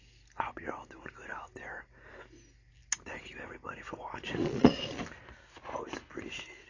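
A man whispering to the microphone, with one sharp click a little under three seconds in.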